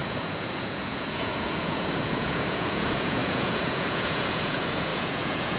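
Surf breaking and washing up over a cobble beach: a steady rushing noise, with a thin steady high whine over it.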